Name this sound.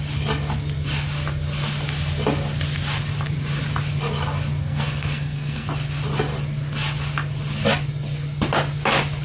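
kitchenware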